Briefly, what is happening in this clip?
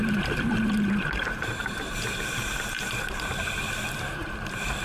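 A scuba diver breathing through a regulator underwater.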